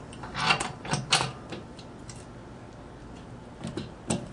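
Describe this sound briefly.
Wheel axle, washer and bushing scraping and clinking as the axle is pushed through a generator's transport wheel into its frame bracket. The sounds come as a few short, separate rattles.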